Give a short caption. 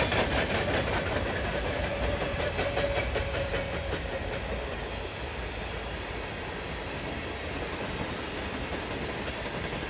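Freight train cars rolling past, steel wheels clattering on the rails in a steady, continuous rumble.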